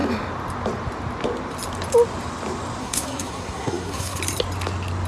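Keys jingling and clinking in a hand while walking, with a sharper clink about one and a half seconds in, over a low steady hum.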